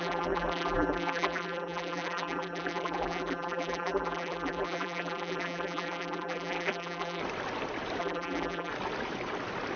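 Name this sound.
running water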